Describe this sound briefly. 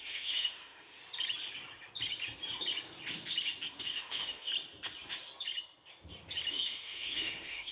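Budgerigar warbling and chattering: a near-continuous run of quick high chirps, squawks and clicks.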